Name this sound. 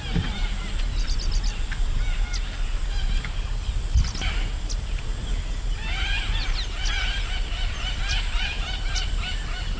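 birds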